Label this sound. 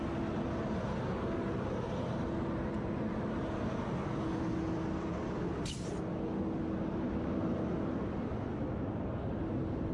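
truck engine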